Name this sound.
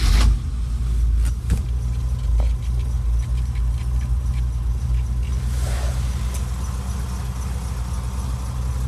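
car engine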